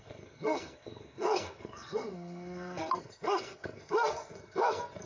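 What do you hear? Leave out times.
A dog barking repeatedly: about ten short, loud barks in two runs.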